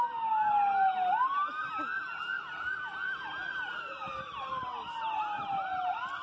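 Several fire engine sirens sounding at once. One long wail falls slowly in pitch and then sweeps quickly back up, twice, over the fast repeating whoops of another siren.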